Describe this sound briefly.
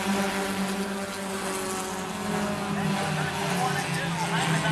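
Four-cylinder stock cars racing on an oval short track, several engines running at once, their pitch rising and falling as the cars pass.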